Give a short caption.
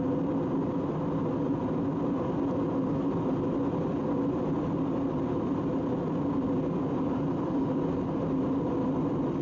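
Airbus A320neo airliner running steadily at low power: a constant drone with a steady hum, holding the same pitch and level throughout.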